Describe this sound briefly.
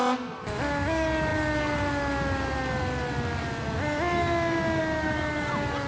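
Fire-apparatus siren wailing.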